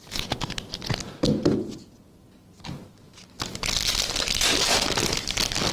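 Foil wrapper of a Marvel Annual trading card pack crackling in the hands. About three and a half seconds in it is torn open with a loud tearing and crinkling that stops just before the end.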